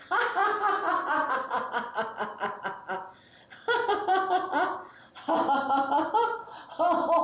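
A woman laughing on purpose as a laughter yoga 'milkshake laugh': rapid ha-ha pulses in four long bouts, broken by short pauses for breath.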